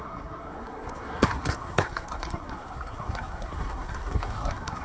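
Electric fat bike riding along a paved path: a steady rumble of wind on the microphone and tyres on the paving, with a few sharp knocks from bumps about a second and a half to two seconds in and again near the end.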